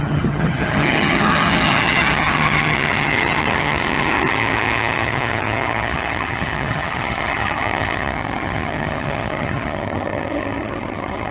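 Class 158 diesel multiple unit passing close at speed, then running away: a sudden rush of engine and wheel noise, followed by a drawn-out falling whine that slowly fades.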